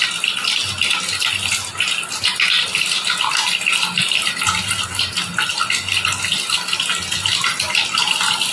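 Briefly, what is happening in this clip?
Water running and splashing with a crackle of small drips, as a freshly caught crab is put in water to soak and purge its mud.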